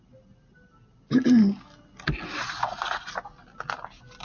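Pages of a hardcover picture book being turned and handled: a sharp knock, then paper rustling with small ticks for about two seconds, after a short vocal sound from the reader.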